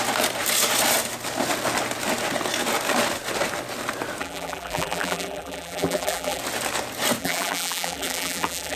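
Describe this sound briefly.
Honeycomb kraft paper wrap and tissue paper crinkling and rustling as they are pressed and tucked around boxed soap bars in a cardboard shipping box, in irregular bursts with louder crackles now and then.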